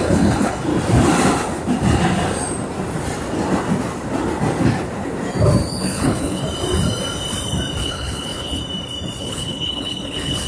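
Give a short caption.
R62A subway car running, heard from inside: wheels rumbling and clacking over the rails.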